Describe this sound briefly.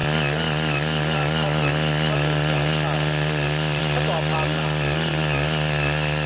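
Small 5 HP engine of a CY80 mini cultivator running steadily under load, its pitch wavering slightly, as the rotary tines till hard red laterite soil.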